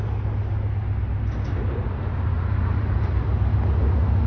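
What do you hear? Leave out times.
Amtrak passenger train passing at speed.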